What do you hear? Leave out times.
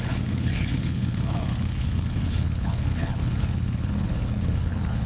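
Electric RC truck's motor whining, its pitch rising and falling in quick glides as it is driven around the dirt track.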